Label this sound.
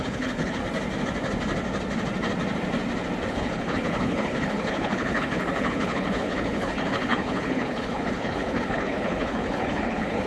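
steam train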